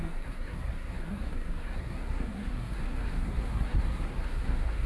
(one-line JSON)
{"title": "富泉飯店, 礁溪鄉德陽村 - Traffic Sound", "date": "2014-07-21 18:56:00", "description": "In front of the hotel, Traffic Sound\nSony PCM D50+ Soundman OKM II", "latitude": "24.83", "longitude": "121.77", "altitude": "14", "timezone": "Asia/Taipei"}